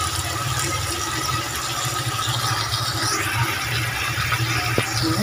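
Sardines in tomato sauce with chopped pechay simmering in a pan, a steady soft hiss of the cooking liquid over a low steady hum.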